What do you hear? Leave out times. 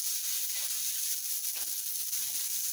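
Pupusas frying on a hot comal and griddle: a steady sizzle, with a few faint clicks as the pupusas are moved and turned with a spatula.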